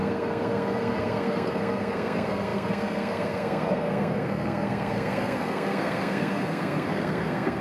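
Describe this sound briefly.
2011 Fendt 820 Vario tractor's six-cylinder diesel engine idling steadily.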